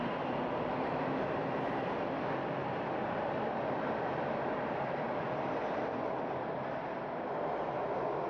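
Bombardier T1 subway train running through an underground station: steady, loud wheel-on-rail noise from the moving cars, echoing off the platform walls, easing slightly near the end.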